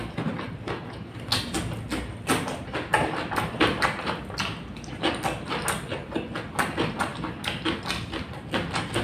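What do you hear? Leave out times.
Close-miked chewing and wet mouth sounds of a person eating fried rice and raw chillies by hand, a string of irregular soft smacks and clicks.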